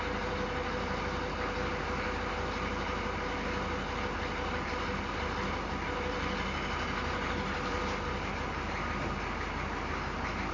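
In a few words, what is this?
diesel engine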